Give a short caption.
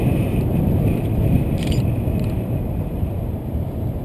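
A car driving at low speed, heard from inside the cabin.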